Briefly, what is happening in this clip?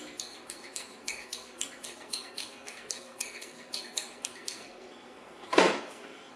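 Kitchen knife being honed on a sharpening rod.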